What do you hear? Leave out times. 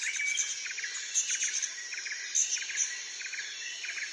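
Tropical forest ambience.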